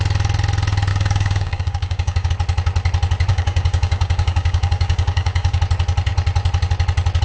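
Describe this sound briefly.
BMW R80's air-cooled flat-twin engine running at idle with an even, pulsing beat.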